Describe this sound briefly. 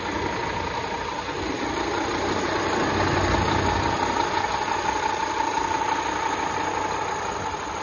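Scania P230 refuse truck's diesel engine idling steadily.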